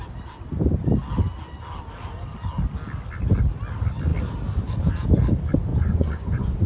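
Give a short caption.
Domestic geese honking.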